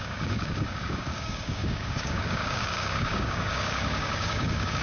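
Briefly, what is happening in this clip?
Ford tractor's engine running steadily under load as it pulls a two-furrow mouldboard plough through the soil.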